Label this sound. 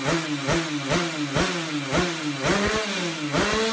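motorcycle engine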